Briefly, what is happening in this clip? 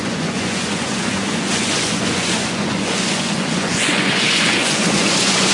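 Boat under way: a steady low engine hum under the rush of water along the hull and wind buffeting the microphone.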